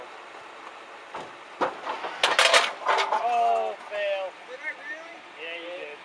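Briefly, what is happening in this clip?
An aluminium soda can crushed under the lowrider's body.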